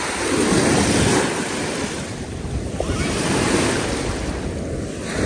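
Lake Superior waves washing onto the shore in three swells, about one every two and a half seconds, with wind buffeting the microphone.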